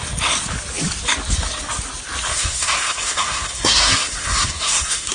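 A dog panting in short, quick breaths while gripping and pulling a rubber tug toy in a game of tug-of-war.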